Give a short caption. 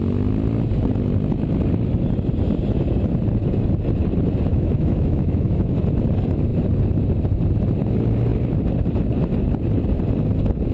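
BMW R1200GS boxer-twin engine running steadily under way, over the rumble of the tyres on a cobblestone road.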